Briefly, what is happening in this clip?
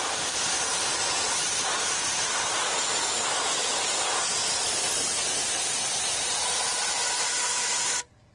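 Gravity-fed sandblaster gun blowing bicarbonate soda with compressed air onto a motorcycle's cast aluminium frame: a loud, steady hiss.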